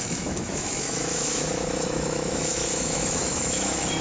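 Road traffic heard from a moving vehicle: a steady engine note with road and wind noise. The engine note settles in about a second in.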